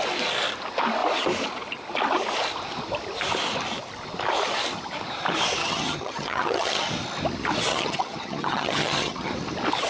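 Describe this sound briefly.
Kayak paddling.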